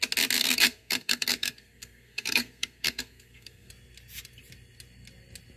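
Mechanical timer dial on an electric egg steamer being wound, with a rasping run of ratchet clicks for about three seconds, then the timer ticking faintly as it starts counting down.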